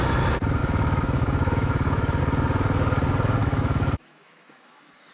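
Single-cylinder KTM enduro motorcycle engine running under way, with an even, rapid pulsing from its firing strokes. It cuts off suddenly about four seconds in.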